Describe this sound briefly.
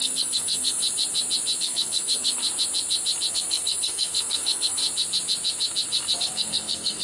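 Strawberry poison dart frog (blue jeans morph) calling.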